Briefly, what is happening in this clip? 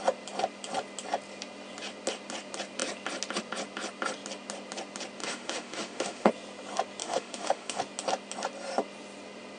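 Victorinox pocketknife blade stroked back and forth along a strop charged with grey polishing paste, honing the edge.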